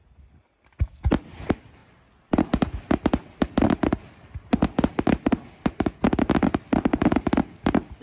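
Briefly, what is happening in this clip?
Aerial fireworks shells from a Pannella display bursting overhead.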